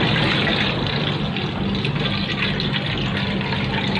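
Coconut milk poured in a steady stream from a metal bowl into an aluminium wok, splashing and pooling in the pan. A low steady hum runs underneath.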